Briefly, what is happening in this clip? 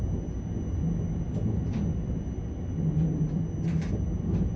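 Cab noise of a Škoda RegioPanter electric multiple unit rolling slowly through station trackwork.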